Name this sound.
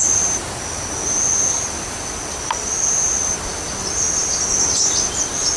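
insect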